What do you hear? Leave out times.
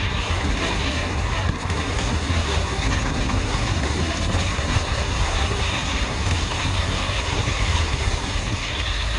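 Freefall wind noise: air rushing over a skydiver's camera microphone, a loud steady rumble with hiss.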